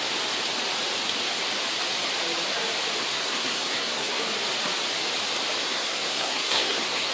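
Manoa Falls, a tall waterfall, rushing steadily: an even hiss of falling water that cuts in abruptly a moment in.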